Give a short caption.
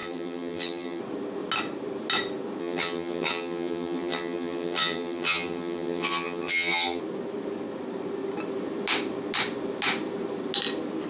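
Hand hammer striking hot tool steel on an anvil, forging an axe head.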